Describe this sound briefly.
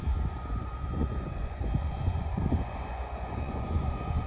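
Antonov An-124's four turbofan engines running on its takeoff roll: a steady jet noise with a high, even whine over a heavy, uneven low rumble.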